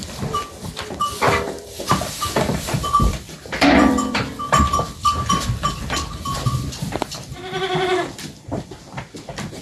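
Goats bleating in a pen: one loud bleat about three and a half seconds in and a second one near the end, over small knocks and rustling from the crowded herd.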